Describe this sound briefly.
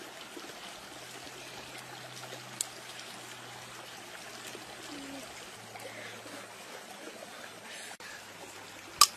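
Water of a stream trickling steadily, broken by several sharp clicks.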